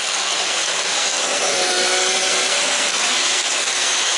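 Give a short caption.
KATO N-gauge model trains running past on the track, their motors humming over the rattle of wheels on the rails.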